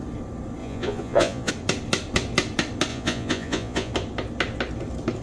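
Wooden spoon knocking and scraping against a plastic measuring cup to get thick coconut milk out, a quick run of sharp clacks about four or five a second that starts about half a second in and stops near the end.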